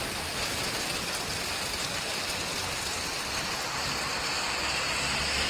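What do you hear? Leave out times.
Heavy thunderstorm rain pouring steadily onto a flooded street, a continuous hiss.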